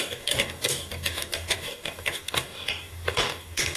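Screwdriver turning the lock screw of a fuse-holder wire terminal, tightening it down. It makes an irregular run of sharp clicks over a low steady hum.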